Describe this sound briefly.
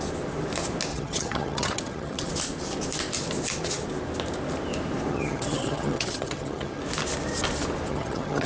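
Irregular crisp clicks and crinkles of plastic as a POCO X3 NFC smartphone and its clear plastic case are handled and the printed protective film is peeled off the screen.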